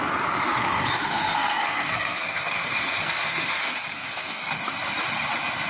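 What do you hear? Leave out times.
Silage baling-and-wrapping machine running steadily as it wraps a bale in stretch film.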